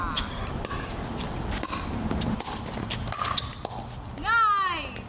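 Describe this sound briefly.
Pickleball rally.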